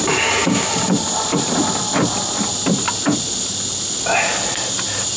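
Scattered light taps and clicks of a hot glue gun and a plastic bottle working against screen wire on a plastic tote floor, over a steady high-pitched drone.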